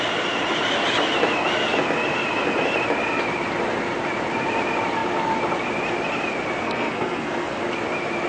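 Seibu 20000 series electric train running along the line, heard from inside the front car: a steady rumble of wheels on rail with a high, wavering whine that drifts slowly lower.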